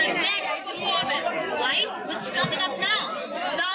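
Crowd chatter: many people talking at once, their voices overlapping.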